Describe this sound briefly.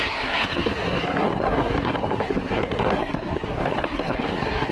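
A vehicle rolling slowly over rough dirt ground: a steady rumble full of short knocks and rattles.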